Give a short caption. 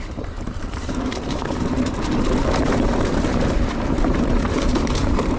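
Mountain bike ridden fast down a dirt trail.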